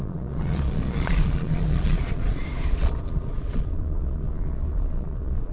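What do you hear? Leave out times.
A vehicle engine running steadily.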